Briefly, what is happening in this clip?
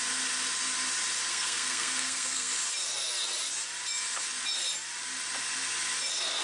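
An electric motor-driven sanding drum running with a steady hum while the wooden clock body is pressed against it, the wood hissing against the abrasive.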